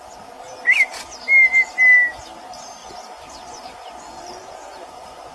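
Red-winged tinamou (perdigão) singing: a short whistle that rises then falls about a second in, followed by two longer, level whistled notes. Faint high chirps of other small birds sound behind it.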